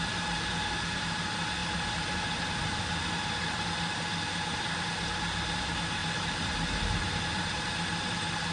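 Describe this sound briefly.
HP ProLiant DL380p G8 rack server's cooling fans running during boot: a steady whir with a constant high whine and a low hum.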